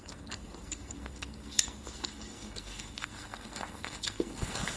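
A person chewing a green olive close to the microphone: scattered soft clicks from the mouth. Near the end, a paper napkin is rubbed across the mouth.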